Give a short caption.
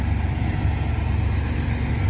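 The engine of a sand dredger running steadily, driving the pump that sucks water and sand out of a barge's load. A steady low drone that holds the same speed throughout.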